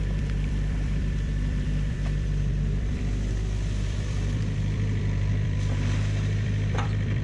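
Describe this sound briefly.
New Holland mini excavator's diesel engine running steadily as it digs out a beaver dam, with a few sharp knocks scattered through.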